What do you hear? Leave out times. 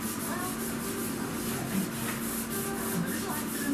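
Scrubbing at a kitchen sink: fast rubbing and scraping strokes with scattered small knocks, over a steady low hum.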